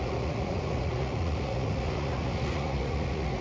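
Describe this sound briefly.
Interior running noise of a Kawasaki-CRRC Qingdao Sifang CT251 metro train at speed in a tunnel. It is a loud, steady rumble from wheels on rail, with a steady whine over it.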